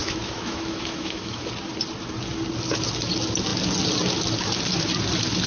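Yeast-dough pirozhki sizzling and crackling in hot oil in a frying pan, the sizzle growing louder about halfway through as more raw pies go into the oil. A single sharp click near the middle, with a faint steady hum underneath.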